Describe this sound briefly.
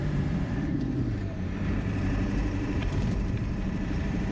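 1997 Ford F-350 pickup's engine running while the truck is driven. Its pitch climbs as it accelerates and falls back at each gear change, several times over.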